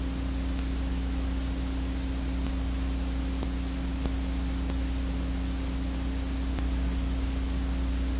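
Steady low electrical hum with a few faint clicks a little past the middle; no sound of the karts themselves.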